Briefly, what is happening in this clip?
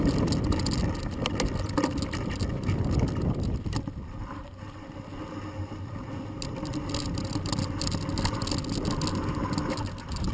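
Handlebar-camera ride noise from a Specialized Rockhopper Pro mountain bike descending a dirt singletrack: the tyres rumble over the dirt and the bike rattles.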